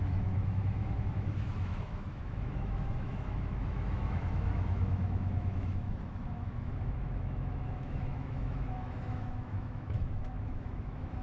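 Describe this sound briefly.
DAF XF truck's diesel engine running as the truck drives, with a low rumble that swells and eases as it pulls along, mixed with road noise.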